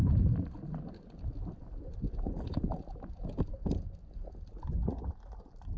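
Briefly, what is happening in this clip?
Underwater sound on a diver's camera: a muffled, unsteady low rumble of water moving around the camera, with scattered clicks and knocks throughout.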